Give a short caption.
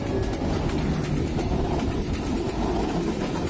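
Passenger train coaches rolling past close by, wheels clattering over the rail joints.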